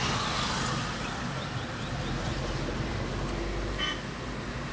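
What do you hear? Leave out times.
A vehicle engine running steadily on the road.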